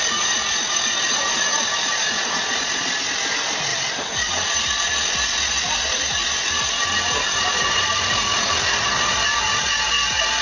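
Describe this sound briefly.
Handheld angle grinder running and cutting, a steady high whine.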